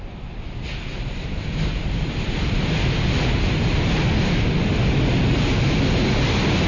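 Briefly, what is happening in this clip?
R68A New York City subway train pulling out of the station.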